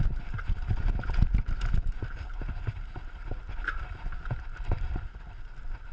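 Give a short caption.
Downhill mountain bike rattling and clattering over rocks and roots, picked up by a chest-mounted GoPro HERO3: a constant stream of irregular knocks and jolts from the bike, over a steady low rumble.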